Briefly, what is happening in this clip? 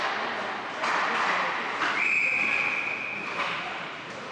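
Ice hockey on a rink: skate blades scraping the ice in repeated surges, with sharp thuds of pucks or sticks.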